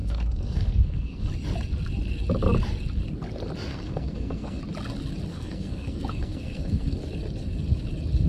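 Wind buffeting the microphone and small waves lapping against the hull of a small boat on choppy open sea, with a brief louder splash or knock about two and a half seconds in.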